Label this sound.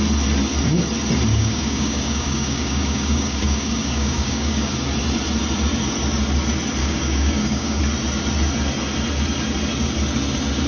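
camp stove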